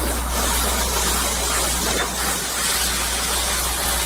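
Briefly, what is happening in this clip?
Gas torch flame hissing steadily while it heats a silver-solder joint on a small steel broadhead.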